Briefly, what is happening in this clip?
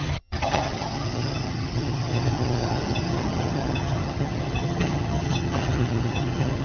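City tram running on street track.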